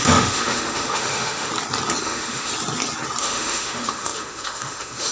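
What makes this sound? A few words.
bubbling chutney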